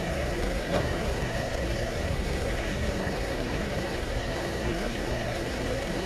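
Honda Civic engine idling steadily, with the air conditioning on maximum and the lights on as electrical load, during a charging-system load test.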